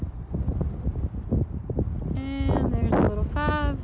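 Wind buffeting the microphone in a rough, steady rumble. Two short voice sounds come near the end, with a breathy burst between them.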